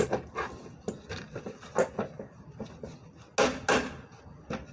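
Irregular sharp knocks and light clatter of wooden table parts being handled and fitted together, the loudest two knocks close together just past the middle.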